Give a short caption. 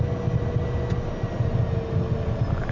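Inside the cockpit of a Citation business jet taxiing at low power: a steady low rumble from the turbofan engines and the rolling aircraft.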